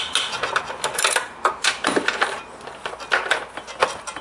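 Hand socket ratchet clicking in irregular runs of sharp clicks, with a few metal taps, as the 13 mm nuts holding the recoil starter housing are tightened.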